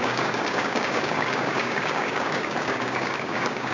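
Audience of diners applauding, many hands clapping together in a dense, even patter that eases off slightly near the end.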